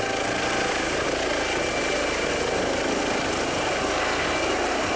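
Steady helicopter rotor sound with a thin high whine, cut off suddenly at the end.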